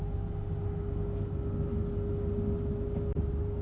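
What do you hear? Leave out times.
Forchbahn electric commuter train running along its line, heard from the driver's cab: a steady low rumble of wheels on rail.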